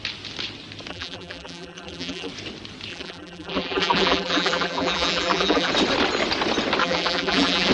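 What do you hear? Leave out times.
Sparse crackling.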